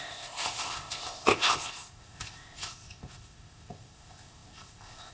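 Handheld paper border punch and patterned cardstock being handled: faint paper rustling, a sharp click of the punch about one and a half seconds in, then only small ticks as the paper is repositioned.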